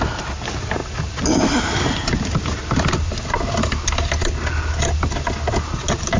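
Hands handling a wiring harness and its plastic connectors: irregular small clicks and rustles of cable and plastic, over a low steady hum.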